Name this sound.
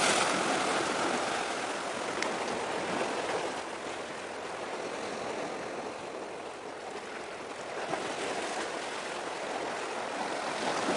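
waves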